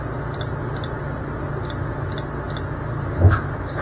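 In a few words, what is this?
clicks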